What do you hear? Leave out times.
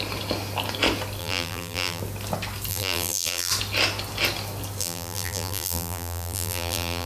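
A person chewing food with wet mouth smacks and clicks.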